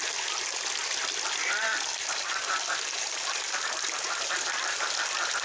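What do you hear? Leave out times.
Ducks quacking over a steady rush of running water.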